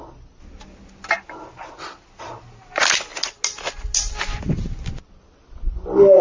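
Aluminium beer can crumpling: a quick run of sharp crackling clicks about three seconds in.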